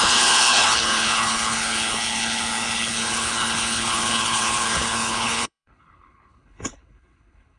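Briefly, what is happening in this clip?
Small handheld electric device buzzing steadily against a golden retriever's forehead.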